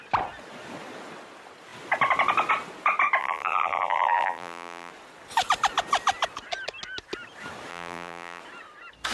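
Goose-like honking calls in rapid, stuttering runs, after a single sharp click. Near the end comes a loud rushing whoosh like a wave that slowly fades.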